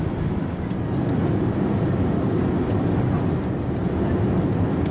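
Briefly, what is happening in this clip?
Steady low rumble of an Airbus A380 cabin, heard from a passenger seat: engine and air-conditioning noise while the airliner is on the ground, lined up on the runway.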